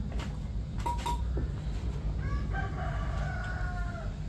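A rooster crows once, a single pitched call of a little under two seconds starting about halfway through. A couple of sharp knocks come about a second in, over a steady low hum.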